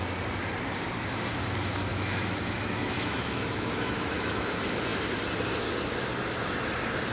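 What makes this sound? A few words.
train horn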